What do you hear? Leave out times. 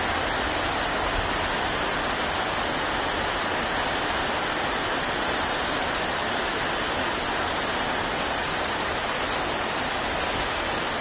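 Steady rain falling on leafy shrubs and banana leaves, an even hiss.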